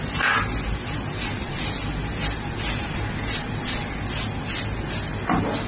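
A wooden spoon stirring freshly grated coconut as it roasts in ghee in a nonstick frying pan: a rhythmic swish and scrape, about two to three strokes a second, over a soft sizzle, with a couple of sharper knocks of the spoon on the pan, about half a second in and near the end.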